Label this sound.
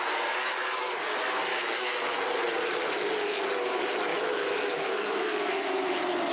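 race car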